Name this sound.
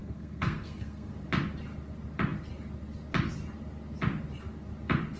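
ball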